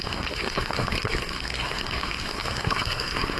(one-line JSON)
{"title": "underwater life, perruel", "description": "homemade hydrophones in a small shallow stream leading to the andelle river in the village of perruel, haute normandie, france", "latitude": "49.43", "longitude": "1.38", "altitude": "50", "timezone": "Etc/GMT+2"}